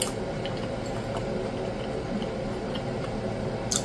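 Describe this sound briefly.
Close-miked chewing of a pan-fried birria taco.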